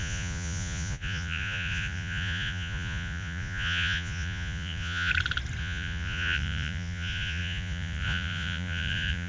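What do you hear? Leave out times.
Frogs calling at night.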